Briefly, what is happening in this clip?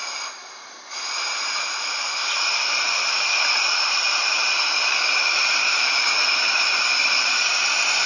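Steady hiss with a high, even whine from a coal-fired vertical-boiler model locomotive raising steam.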